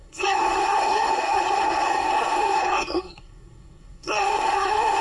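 Electric skateboard brushless motor, driven by a VESC speed controller, spinning up under throttle from a phone app's remote. It runs with a steady high-pitched whine and cuts off about two and a half seconds in, then spins up again over a second later.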